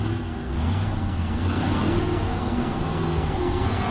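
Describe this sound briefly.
Full-size Ford Bronco mega mud truck's engine revving hard under load as it churns through deep swamp mud, its pitch rising and falling again and again.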